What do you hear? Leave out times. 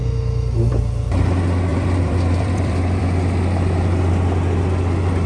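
Heavy diesel engine of earth-moving machinery running steadily with a deep, even hum.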